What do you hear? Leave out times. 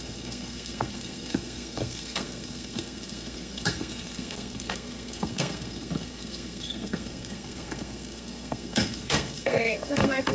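Canned corn and cherry tomatoes sizzling in olive oil in a skillet, while a utensil scrapes and clicks against the pan as they are stirred.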